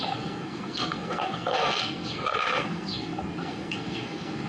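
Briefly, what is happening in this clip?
Cats eating dry kibble from a bowl, heard through a TV's speakers.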